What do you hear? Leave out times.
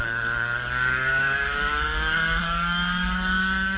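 Racing kart engine heard from the onboard camera at racing speed. Its pitch climbs along the straights and falls away sharply several times as the driver lifts for corners, over a steady low rumble.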